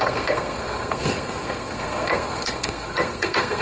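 Sharp, irregular metal clicks and taps from a hand wrench being worked on a tight bearing-cap screw on a Brunswick A2 pinsetter's deck lift shaft. A few come early, then a quicker scatter of clicks through the second half.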